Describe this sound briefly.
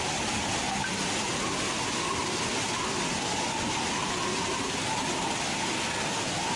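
Heavy wind-driven rain from a cyclone: a steady, even rushing noise.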